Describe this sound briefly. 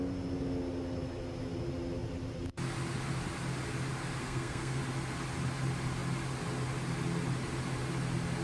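Steady drone of the ATR 72-600's running turboprop engines heard inside the cockpit, with several steady hum tones.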